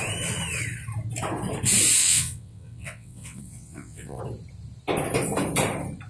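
Pneumatic assembly machinery for micro motor parts at work: clicks and clatter of small metal parts over a steady low hum, with a short sharp hiss of air about one and a half seconds in and a louder noisy stretch about four and a half seconds in. A brief rising-then-falling whistle sounds near the start.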